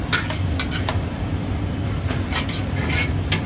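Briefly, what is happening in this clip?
Metal wok ladle scraping and clattering against a carbon-steel wok as fried Hokkien mee noodles are stirred and scooped out, with irregular sharp scrapes and knocks over sizzling and a steady low rumble.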